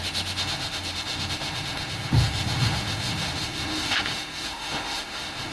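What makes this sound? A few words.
pastel crayon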